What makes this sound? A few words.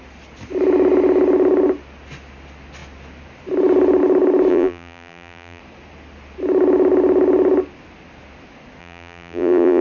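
ringing tone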